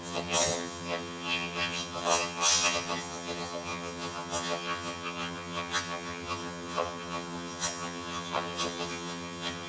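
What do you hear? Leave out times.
Close-miked chewing of a mouthful of lo mein noodles and vegetables: irregular wet mouth clicks and smacks, with a few louder clusters as more noodles are taken in.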